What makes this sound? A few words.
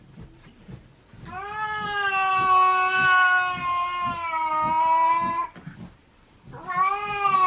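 cat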